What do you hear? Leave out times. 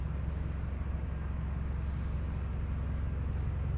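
A steady low machine hum with a constant drone and a few faint clicks.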